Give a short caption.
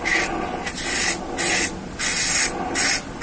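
Goodfellas Italiko double-edge safety razor with a Feather blade scraping through lathered stubble.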